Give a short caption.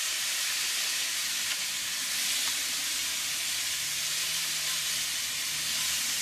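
Steady sizzling hiss from whole chickens on the grate of a Weber Smokey Mountain smoker running hot at about 350°F as they are mopped with sauce.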